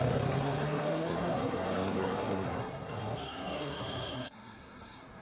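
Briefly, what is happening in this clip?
Range Rover Sport SVR's supercharged V8 accelerating hard past.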